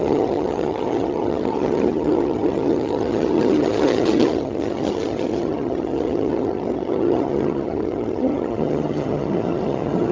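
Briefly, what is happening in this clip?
Inside a moving New York City Subway R142A car: the steady running noise of the train, with a few sharp clacks from the wheels.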